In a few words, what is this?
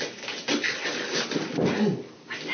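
dog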